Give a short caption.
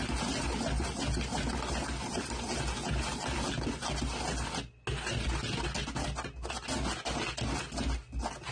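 Wire whisk beating dry flour, salt, baking powder and baking soda in a plastic bowl: a fast, continuous scraping and rubbing of the wires against the bowl, with a few brief pauses.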